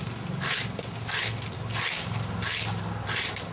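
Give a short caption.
Newspaper pages rustling briefly.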